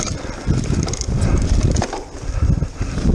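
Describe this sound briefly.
Mountain bike ridden along a muddy dirt-and-rock singletrack, heard from a camera on the bike or rider: a continuous rough rumble of tyres and frame jolting over the bumps, mixed with wind on the microphone, surging and easing irregularly.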